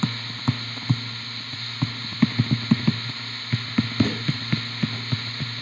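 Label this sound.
stylus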